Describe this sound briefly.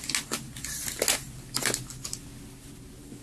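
A person chewing crunchy snack food close to the microphone: irregular crunches and bites, a few of them much sharper than the rest, with softer chewing between.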